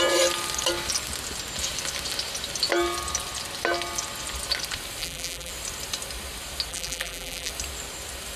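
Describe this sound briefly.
Garlic and green onion sizzling in oil in a metal wok, with a metal spatula knocking and scraping against the pan and making it ring briefly.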